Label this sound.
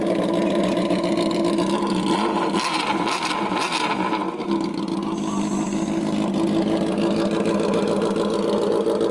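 motorcycle engine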